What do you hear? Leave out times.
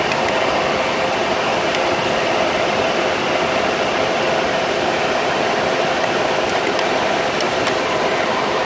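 Ford Fiesta's electric radiator cooling fan running steadily with a faint hum, though the engine is cold: a run-on fault the owner traces to a faulty fan relay. A few faint clicks as the plastic relay box and relays are handled.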